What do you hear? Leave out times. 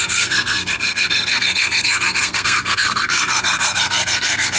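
A flat white plate rubbed back and forth on the wet face of a Wakasa awasedo Japanese natural sharpening stone: a steady, gritty stone-on-stone scraping in fast strokes.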